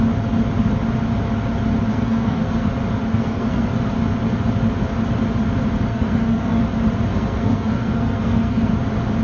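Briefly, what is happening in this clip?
Gibson/Nordyne gas furnace running with its front panel off: a steady motor hum with a fainter high whine over it.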